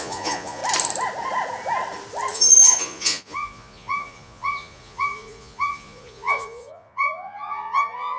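Gibbons calling: quick warbling notes, a loud sharp sound about two and a half seconds in, then a run of evenly spaced hoots that rise and fall, about two a second. Near the end other voices join in with overlapping rising whoops.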